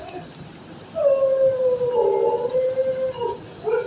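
A dog howls about a second in: one long call lasting about two seconds that falls slightly in pitch. A short bark follows near the end.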